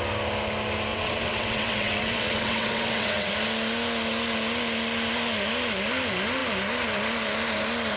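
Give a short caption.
Turbocharged diesel engine of a Ford Super Duty pickup at full throttle, pulling a weight-transfer sled.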